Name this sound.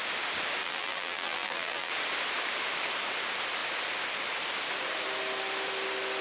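train horn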